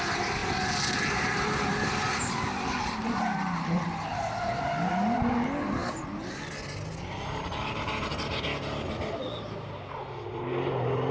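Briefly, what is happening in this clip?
Drift car's engine revving up and down as it slides sideways, with its tyres squealing and skidding.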